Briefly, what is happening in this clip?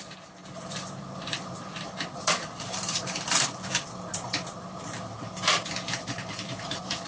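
Small metal clicks and taps of hand tools on a Paslode IM350 framing nail gun being reassembled, with a screwdriver at the screws in the top of the gun. A few sharper clicks stand out.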